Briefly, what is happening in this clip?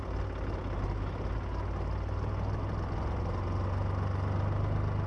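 1967 IHC 423 tractor's diesel engine running steadily as the tractor drives.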